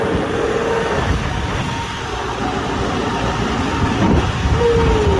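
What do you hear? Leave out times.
Tractor engine running, heard as a steady rumble mixed with wind noise on the microphone.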